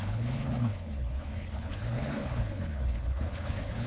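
Jeep Cherokee Trailhawk engine under throttle as it is towed out of deep mud on a strap, its pitch rising and falling over and over, a little over a second each time.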